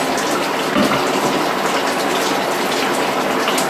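A pan of meatballs in tomato sauce simmering on the hob, a steady bubbling sizzle. A sharp metal clink of a serving utensil right at the start and a softer knock about half a second in.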